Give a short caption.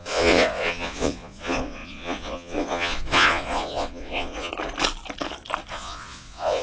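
Close-miked ASMR eating of fried Korean fish cake: steady chewing with many short crunches, and louder bites now and then.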